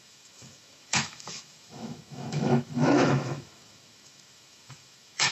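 Plastic bottom cover of a Lenovo IdeaPad 1i laptop being pried off by hand: a sharp click about a second in and another near the end as its retaining clips snap loose, with plastic rubbing and scraping between them.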